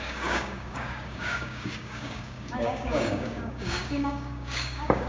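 Knives slicing and scraping along the hide of a hanging cow carcass in short repeated strokes as it is skinned, with one sharp click about four and a half seconds in.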